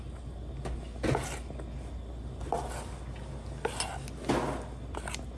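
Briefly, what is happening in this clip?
A metal spoon working thick gram-flour batter in a stainless steel bowl: irregular clinks and taps of the spoon against the bowl with soft scraping between them.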